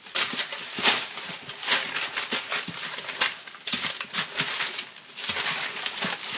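English Bulldog puppies scuffling on newspaper: the paper crinkling and rustling under their paws and bodies, with small puppy vocalizations among the rustling.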